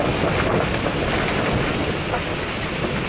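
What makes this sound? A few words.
wind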